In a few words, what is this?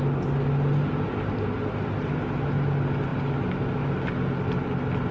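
sauce packet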